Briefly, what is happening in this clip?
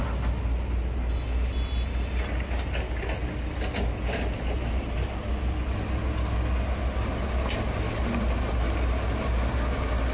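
Diesel engines of heavy earthmoving machinery running with a steady low rumble and scattered knocks.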